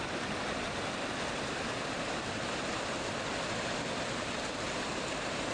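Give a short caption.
Mountain stream rushing over boulders in small cascades: a steady, unbroken rush of water.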